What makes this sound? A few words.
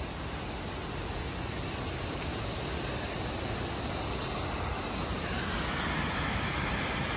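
waterfall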